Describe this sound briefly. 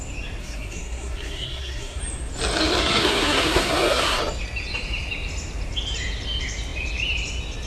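Bushland ambience: many small birds chirp and call throughout over a low steady rumble. Three louder rushes of noise come through.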